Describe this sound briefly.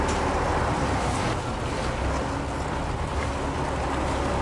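Boat engine running steadily under a loud, even rush of water and wind.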